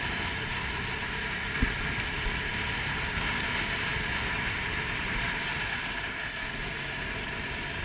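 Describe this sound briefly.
390cc kart engine running at speed through a lap, heard from the kart itself as a steady mechanical drone mixed with wind and road noise.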